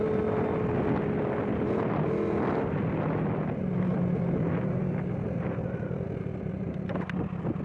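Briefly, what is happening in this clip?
Single-cylinder four-stroke engine of a souped-up 1996 Honda Titan 125 motorcycle under way. Its pitch climbs as it accelerates, drops, and climbs again several times as the rider works through the gears.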